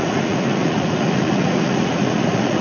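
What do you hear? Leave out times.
Light airplane's piston engine and propeller running steadily, heard inside the cockpit as a constant drone.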